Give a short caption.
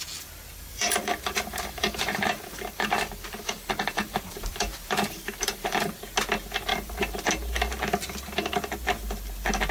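Metal clicking and rattling of a Myford lathe's three-jaw chuck being worked with a chuck key while a pin is set up in it.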